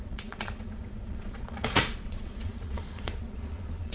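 Plastic clicks and snaps as the bottom cover of a Dell Latitude 7490 laptop is pried off the chassis, its clips letting go one after another. The sharpest snap comes about two seconds in.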